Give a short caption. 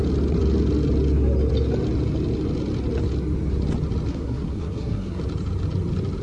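Steady low rumble of street background noise, with a few faint clicks and knocks.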